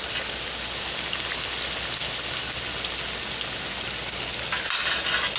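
Breaded steak strips frying in shallow oil in a skillet: a steady sizzle. Near the end come a few sharp clicks of a metal fork against the metal broiler pan as strips are set down.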